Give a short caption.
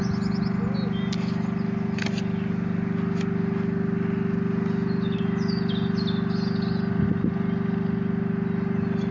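Steady low machine hum of an unseen running engine or motor, with small birds chirping now and then and a few faint clicks.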